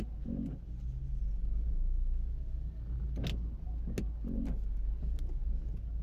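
Busy street market ambience: a steady low rumble under short snatches of passers-by's voices, with a few sharp knocks scattered through.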